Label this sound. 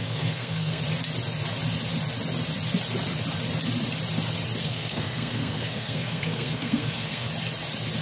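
water tap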